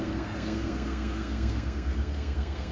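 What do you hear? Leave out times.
A vehicle engine's low rumble.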